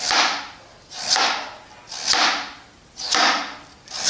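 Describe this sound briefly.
A knife slicing a peeled potato into thin slices on a cutting board.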